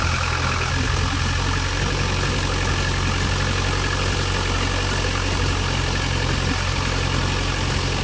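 Tour boat's engine running steadily with a low drone as the boat moves along the canal, with a steady rush of water and wind beneath it.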